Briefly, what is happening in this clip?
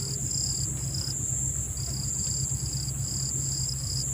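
Insects droning steadily at a high pitch in the grass.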